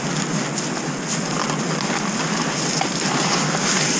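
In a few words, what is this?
footsteps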